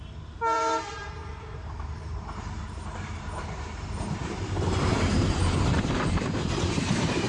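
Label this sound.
passenger train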